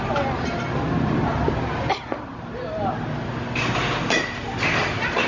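Baseball batting cage: three sharp knocks of balls being struck or hitting the cage, the last and loudest about a second and a half after the first, amid voices and over a steady low hum.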